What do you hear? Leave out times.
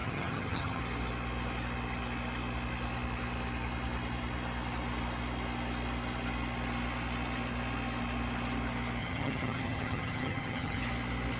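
Aquarium equipment running steadily: a low electrical hum with a constant wash of bubbling water noise, typical of an air-driven sponge filter.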